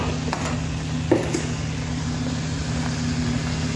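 Steady low mechanical hum, with a few light clicks near the start and a soft knock about a second in.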